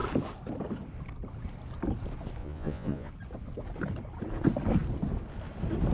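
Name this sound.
wind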